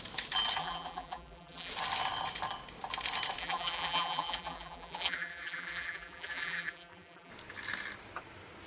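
Potassium hydroxide flakes poured from a plastic bottle into a glass beaker, rattling and clinking against the glass in about five short pours with brief pauses between.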